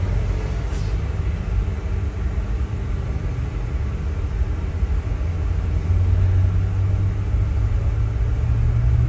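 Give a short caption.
Double-decker bus heard from inside on the upper deck: a steady low rumble of engine and road that swells and eases several times.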